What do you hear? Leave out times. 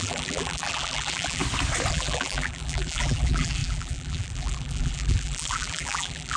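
Legs wading through shallow muddy water.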